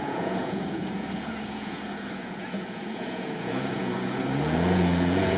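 Off-road 4x4's engine running, then revving up about four seconds in, its pitch climbing and getting louder.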